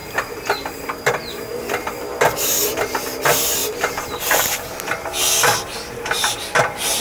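Irregular metal clicks and knocks from the levers and crank fitting of a stopped 10 hp stationary diesel engine being handled, with a couple of short hissing rustles; the engine is not running.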